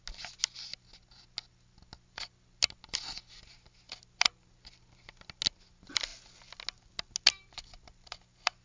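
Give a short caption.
Close handling noise: scattered sharp clicks and small scratching sounds at irregular intervals over a steady low hum.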